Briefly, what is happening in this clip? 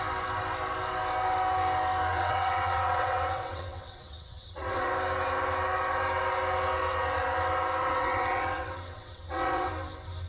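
Diesel freight locomotive's air horn sounding the grade-crossing signal as the train approaches: two long blasts, a short one.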